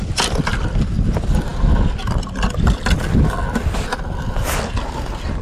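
Irregular knocks and scuffs of boots on bare lake ice, over wind rumbling on the microphone.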